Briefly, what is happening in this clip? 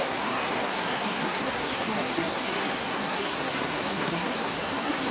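Shallow rocky mountain stream rushing and splashing over boulders in small rapids, a steady, unbroken sound of running water.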